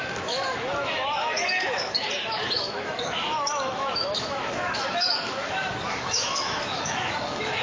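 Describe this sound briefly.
A basketball being dribbled and bounced on a plastic tile court during a game, under continuous shouting and chatter from players and spectators in a large hall.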